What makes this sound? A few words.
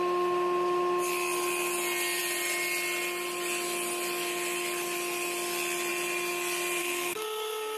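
table saw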